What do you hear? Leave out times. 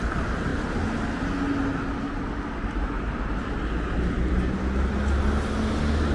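City road traffic: a steady rush of cars driving past, with several vehicles passing close by one after another.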